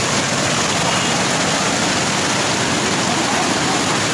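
Floodwater rushing past in a steady, even noise that does not change.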